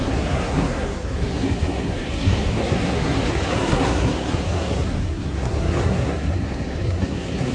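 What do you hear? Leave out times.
Small ocean waves breaking and washing up a sandy beach.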